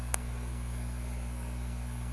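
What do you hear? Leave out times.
Steady low hum with a faint hiss, broken by a few faint scattered clicks.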